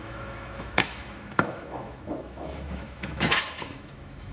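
Two sharp clicks about half a second apart, then a few lighter knocks and a short scraping rustle about three and a half seconds in: a plastic oil canister and a plastic hose being handled.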